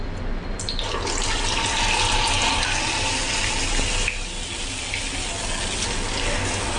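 An urad dal vada (medu vada) dropped by hand into hot oil in an iron kadai, deep-frying with a steady, loud sizzle of bubbling oil that starts about half a second in.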